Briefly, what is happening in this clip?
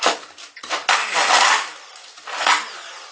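Hand-held stick blender crushing ice cubes in a tall plastic beaker, switched on and off in repeated short bursts.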